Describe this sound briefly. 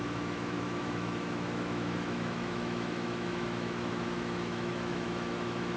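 Transformer-type soldering gun held switched on, giving a steady low electrical hum with a buzzy edge while wire ends are being tinned.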